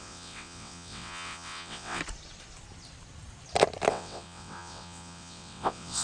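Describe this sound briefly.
A knife chopping food on a wooden cutting board: a few scattered knocks.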